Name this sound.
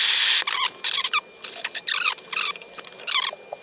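propane torch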